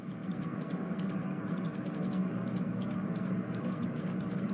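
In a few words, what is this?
clicking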